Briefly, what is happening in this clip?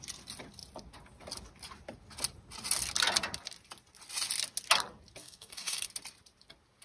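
Small bird feeding at a wooden platform feeder of sunflower seeds: faint scattered clicks and rustling of seeds and feet on the wood.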